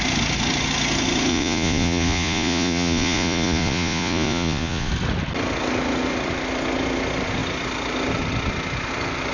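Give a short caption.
Woodland Mills HM122 portable bandsaw mill running: its small gas engine drives the band blade through a fir log under load, with wind noise on the microphone.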